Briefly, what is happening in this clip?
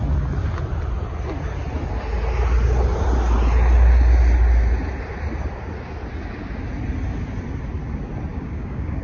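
Steady outdoor rumble of wind buffeting the microphone mixed with road traffic.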